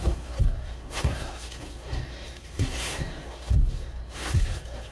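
Soft footsteps and shifting weight on a wooden floor as a person turns in place. There are several light thumps, the loudest a little under four seconds in and again about a second later, with faint rustling between them.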